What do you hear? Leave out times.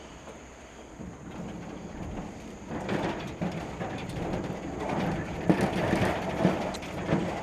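Metal gas grill rattling and clattering as it is pushed across concrete.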